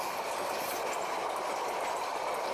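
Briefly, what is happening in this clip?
Metre-gauge passenger train of PT INKA coaches hauled by an EMD diesel locomotive rolling past at speed: a loud, steady rumble of wheels on rails with rapid clicks over the rail joints.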